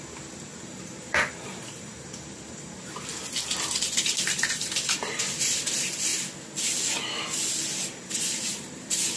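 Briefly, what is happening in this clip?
Three sharp clicks.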